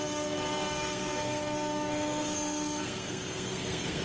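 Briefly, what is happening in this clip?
CNC router spindle running at speed with a steady high whine, its cutter milling a hardwood block with a rough cutting rasp.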